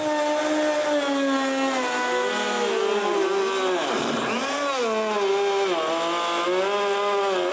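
Plunge router with a straight bit cutting a recess into a wooden workbench leg. Its motor whine sags and wavers in pitch as the bit bites into the wood, dipping deepest about halfway through.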